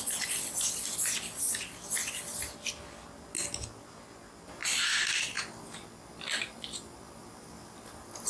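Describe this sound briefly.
Soft scuffs and rubbing of hands working a ball of bread dough on a marble countertop as it is rounded, in short irregular strokes.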